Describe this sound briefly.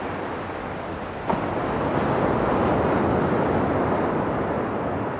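Sea waves breaking and washing up a beach in winter.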